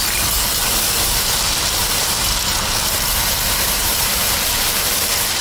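A continuous wash of rapid drumming and crashing cymbals on a junk-percussion kit of metal drums, wheels and cymbals. It starts loud and gradually dies away near the end.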